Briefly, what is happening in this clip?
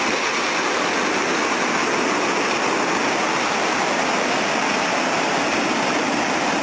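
Sea surf washing and foaming through a channel between coastal rocks: a loud, steady rush of white water.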